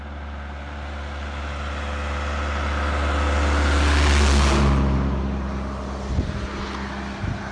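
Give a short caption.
A motor vehicle's engine driving past close by.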